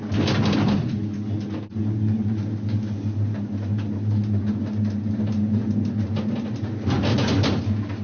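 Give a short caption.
Ride inside a six-person Poma gondola cabin.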